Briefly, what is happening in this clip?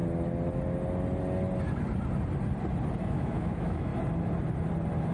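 Honda Civic Type R's turbocharged 2.0-litre four-cylinder heard from inside the cabin on track. The engine note rises in pitch several times and drops back between pulls, over steady road and wind noise.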